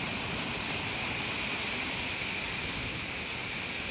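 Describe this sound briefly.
Indoor rain waterfall: a thick column of water falling from the ceiling and crashing steadily into the pool below, a continuous rushing splash.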